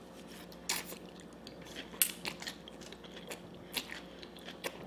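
Close-miked eating of a mouthful of noodles: chewing with wet, smacking mouth clicks at irregular intervals.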